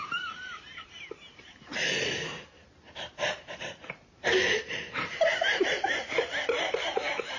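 A person laughing hard in rapid, breathy bursts, starting about halfway through.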